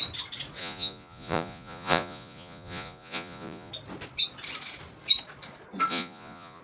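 Cage birds flapping and fluttering inside a wire cage as they are reached for and let out, with scattered knocks against the cage and a few short high chirps.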